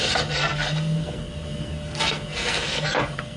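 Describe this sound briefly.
Kitchen knife slicing a red pepper into thin julienne strips on a wooden cutting board. The blade rasps through the pepper and against the board in a few short, irregular strokes.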